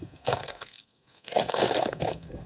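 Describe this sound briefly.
Frost from a freezer and a humidifier being bitten and chewed: a run of crisp, irregular crunches with a few short pauses.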